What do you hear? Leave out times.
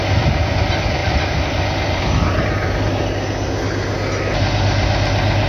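Heavy-duty tow truck's diesel engine running steadily.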